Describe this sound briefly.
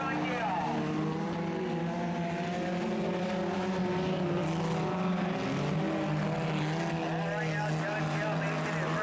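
Several sport compact race cars' four-cylinder engines running hard around a dirt oval, their pitch rising and falling as they accelerate and lift through the turns.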